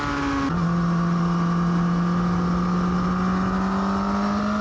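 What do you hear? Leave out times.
Suzuki sportbike engine heard from on board at speed on a track, its note falling as it slows for a corner and rising again as it accelerates out.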